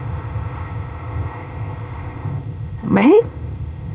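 Pencil drawing one long stroke on drawing-pad paper, a soft steady scratch that stops about two and a half seconds in. Half a second later comes a short voiced sound rising in pitch.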